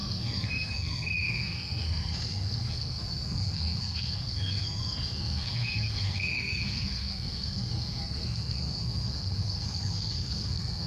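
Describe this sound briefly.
Steady, high-pitched drone of insects, with a few short bird chirps scattered through it.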